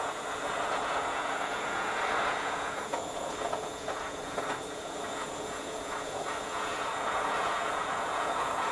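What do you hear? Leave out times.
Scattered light clicks and taps.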